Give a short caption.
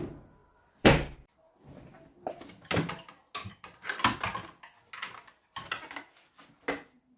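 Clothes and hangers being handled in a wardrobe: fabric rustling and irregular knocks and clicks against the wardrobe.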